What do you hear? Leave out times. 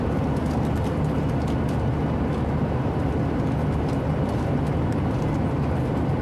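Steady drone of an airliner cabin, a constant low roar that does not change, with faint scattered crackles from a pretzel bag being handled.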